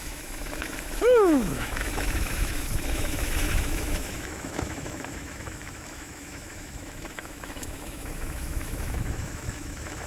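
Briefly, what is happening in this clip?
Hardtail mountain bike rolling fast down a rocky dirt trail: tyres rumbling over gravel, with rattles and knocks from the bike and wind on the microphone.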